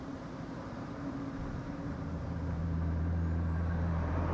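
A motor vehicle's engine running steadily, growing louder about halfway through.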